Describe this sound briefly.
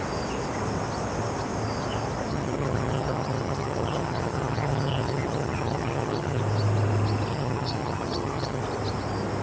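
Steady high-pitched chorus of cicadas buzzing without a break.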